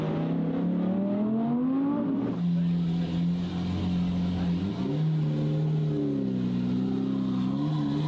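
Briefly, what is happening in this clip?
Sports cars, among them a Ferrari 458 Spider and a Porsche 911 GT3, revving and accelerating away one after another, their engine notes rising and falling through the gears.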